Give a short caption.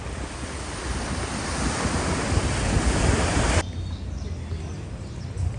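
Small waves washing in over sand and rocks at the shoreline.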